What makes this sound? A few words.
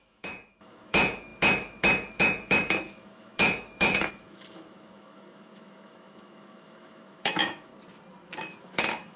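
hammer on anvil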